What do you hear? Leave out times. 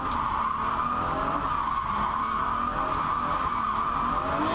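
Nissan Skyline GT-R R32's single-turbo RB26DETT straight-six running hard past trackside.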